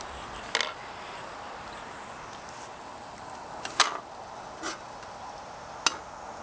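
Shallots and garlic sizzling in butter in a cast-iron pan over a fire, with four sharp pops, the loudest a little past the middle.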